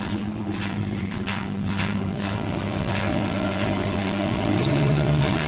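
Gusting storm wind with a steady low electrical hum underneath. About five seconds in, a gust builds: the sound gets louder and a second, lower hum comes in.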